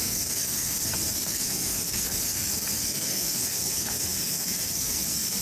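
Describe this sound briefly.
Dense, steady chorus of insects, a continuous high-pitched hiss.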